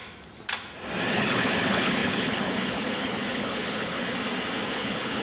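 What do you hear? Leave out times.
Electrolux EFP6500X telescopic cooker hood: a few switch clicks.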